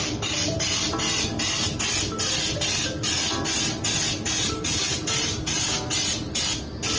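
Air-fed spray gun of a Raptor bed-liner kit, run off an air compressor, spraying liner in a quick string of short hissing bursts, about two or three a second. It cuts off abruptly near the end.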